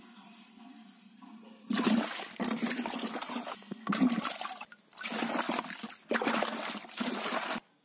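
Water splashing and sloshing in a bucket holding a live snakehead fish. It starts about one and a half seconds in and comes in four long bouts with short breaks between them.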